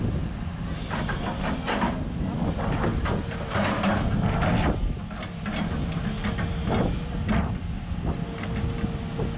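Backhoe's engine running steadily, with a string of sharp clanks and hissing bursts over it through the middle.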